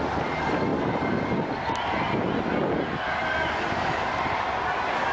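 Cars passing close by on a busy multi-lane street, a steady rush of tyre and engine noise, with the voices of a crowd behind.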